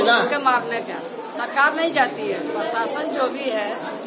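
Speech: a woman speaking Hindi, with chatter from people around her.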